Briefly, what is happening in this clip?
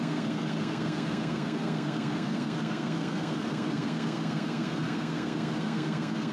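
A steady low drone with a faint hum in it, unchanging throughout.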